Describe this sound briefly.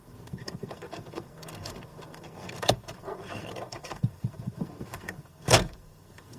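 Plastic lower dash trim panel of a Toyota Tundra being pried loose with plastic pry tools: scraping, creaking and small clicks of plastic on plastic.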